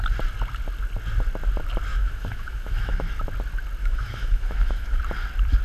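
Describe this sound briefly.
Flowing stream water sloshing and lapping against a camera held at the waterline, a steady wash of current with many small splashes and ticks of water hitting the lens housing.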